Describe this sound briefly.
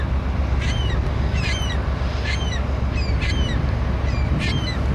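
Low rumble of a passing freight train.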